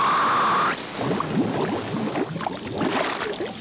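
Underwater sound: a steady hiss that cuts off about a second in, then rushing water and bubbling as air boils up through the water.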